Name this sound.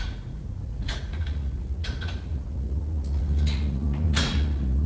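bicycle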